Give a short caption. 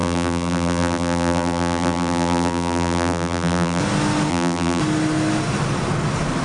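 Porsche Boxster S race car's flat-six engine heard from inside the cabin under hard acceleration. Its pitch climbs in long pulls, dropping back at each gear change, over a steady rush of road and wind noise.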